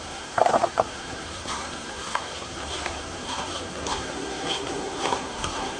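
Close-miked eating sounds of chewy, sticky seasoned dried pollack: a brief rapid rattle about half a second in, then faint scattered clicks and wet crackles, with a sharper click near the end.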